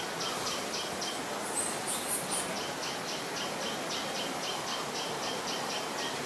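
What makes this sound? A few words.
animal call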